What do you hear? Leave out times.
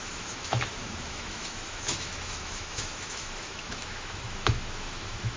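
Baseball trading cards handled over a table: a few light taps and clicks as the cards are flipped through and a stack is set down.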